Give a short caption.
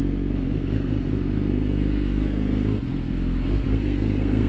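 BMW S1000R inline-four engine running at low revs as the bike creeps through slow traffic.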